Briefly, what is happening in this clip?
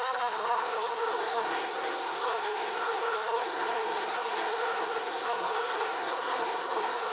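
DJI Mavic Mini quadcopter's four motors and propellers buzzing in flight, heard close up from a camera mounted on the drone. The buzz is steady, its pitch wavering slightly as the drone holds against the wind, over a hiss of rushing air.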